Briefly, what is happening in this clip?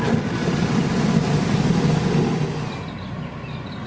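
Water rushing from a fire hose nozzle into a plastic bucket over the low hum of a fire engine running.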